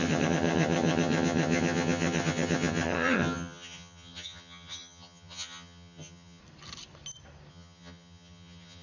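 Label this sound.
impact wrench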